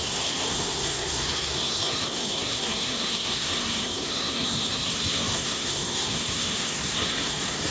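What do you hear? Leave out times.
Honda GX35 four-stroke engine of a backpack brush cutter running steadily at cutting speed, its 2.2 mm nylon line swishing through roadside grass.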